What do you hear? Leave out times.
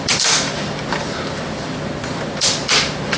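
Plastic screen bezel of an HP Envy dv6 laptop being pried off, its retaining clips snapping loose in sharp clicks.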